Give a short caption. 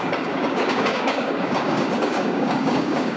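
Passenger train running through a rock tunnel: a steady rumble of the coaches with a rapid, irregular clatter of wheels over the rail joints, heard from an open carriage door inside the tunnel.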